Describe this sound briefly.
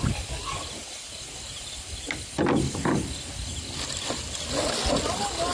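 Pesticide mix being poured from a plastic jug into a sprayer tank, faint and steady.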